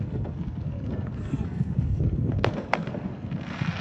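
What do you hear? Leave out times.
Aerial fireworks going off all around: many sharp bangs and cracks at irregular intervals over a continual low rumble of distant booms.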